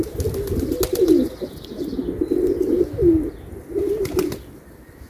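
Domestic hünkari pigeons cooing, a run of short overlapping coos one after another that dies down in the last second or so.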